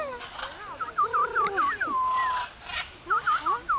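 Parrots calling close by: a quick run of whistled notes that dip and rise, a long level note about two seconds in, then another short run near the end.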